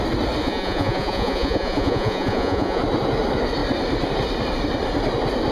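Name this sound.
passenger train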